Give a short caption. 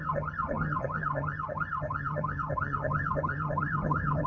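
Ambulance siren on a rapid yelp.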